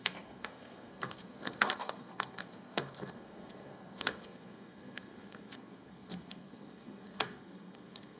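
Scattered light plastic clicks and taps of USB plugs and cable being handled while a mouse is connected to a phone's OTG cable, at irregular intervals, with a cluster about one and a half seconds in and the sharpest click near the end.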